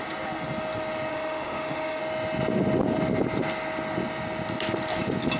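Heavy machinery engines running steadily, with a constant hum. About two and a half seconds in comes a short cluster of irregular knocks and cracks, and a couple of sharp clicks follow near the end.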